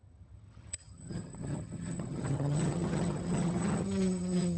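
Quadcopter's brushless motors (Suppo 2212/13T) spinning up for takeoff, their whine rising in pitch and then holding steady at hover. A click about a second in is followed by a steady high-pitched whine.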